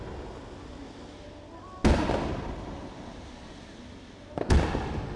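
Aerial firework shells bursting: two sharp bangs, about one and a half seconds in and near the end, each dying away in a long rumble, with the tail of an earlier bang fading at the start.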